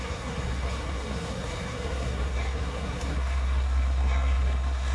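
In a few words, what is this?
train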